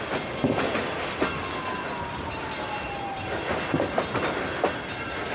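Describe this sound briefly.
Freight train of autorack cars rolling past, steel wheels clicking irregularly over the rail joints.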